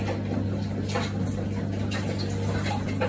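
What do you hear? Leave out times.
Kitchen tap running as cut leeks are rinsed under it, faint and steady, with a few small knocks. A steady low hum sits underneath.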